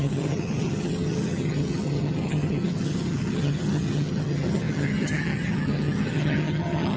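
Flat-track racing motorcycles' engines running, a loud, steady drone with no break.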